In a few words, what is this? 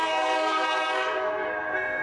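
locomotive horn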